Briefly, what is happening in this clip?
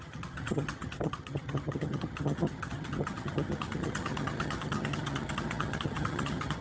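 Motor vehicle engine running steadily at low road speed, together with the irregular hoofbeats of a horse cantering on asphalt close behind it.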